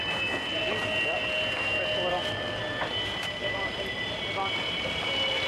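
Steady high-pitched whine of several held tones over a hiss of wind and water: the on-water sound of F50 foiling race catamarans at speed. Faint voices come through now and then.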